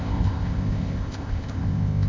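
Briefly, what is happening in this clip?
Diesel engines of a JCB 3DX backhoe loader and farm tractors running steadily, the engine note changing abruptly several times.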